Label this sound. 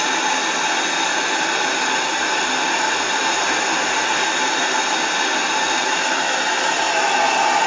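model steam engine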